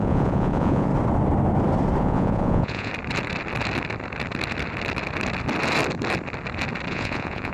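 Wind rushing over the microphone of a moving motorcycle, with the drone of the bike and traffic underneath. About two and a half seconds in, it cuts abruptly to a quieter, gustier wind buffeting that keeps flaring and easing.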